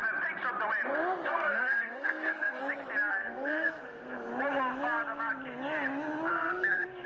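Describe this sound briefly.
Autograss race cars' engines revving hard, their pitch rising and falling with gear changes as the pack races round a dirt track.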